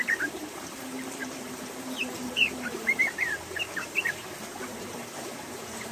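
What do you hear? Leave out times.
Female yellow-vented bulbul (trucukan) giving its rapid chattering 'ropel' call in repeated bursts of quick notes.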